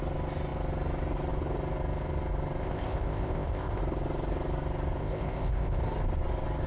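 Small portable petrol generator running at a steady speed with an even drone.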